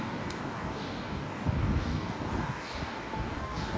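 Steady noise of a large hall, a constant hum-like haze with no clear voices, and a louder low rumble about two seconds in.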